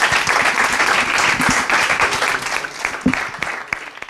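Audience applauding, a dense patter of hand claps that thins out in the last second.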